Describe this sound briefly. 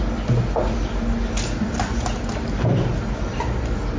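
Scattered light ticks and snaps with a few soft knocks, from leafy stems being picked over and dropped into a plastic tray.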